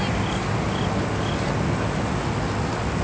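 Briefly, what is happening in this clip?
Outdoor ambience.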